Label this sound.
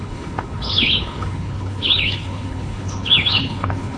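bird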